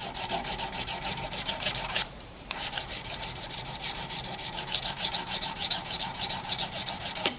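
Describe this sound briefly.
Small metal trench-lighter parts being hand-sanded.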